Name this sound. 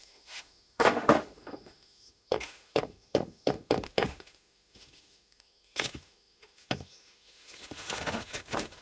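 hand tool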